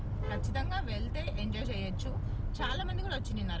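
A woman talking over the steady low rumble of a moving car, heard from inside the cabin.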